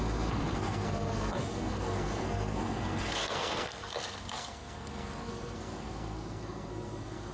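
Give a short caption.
Hyundai excavator's diesel engine running steadily as it tears down a small building.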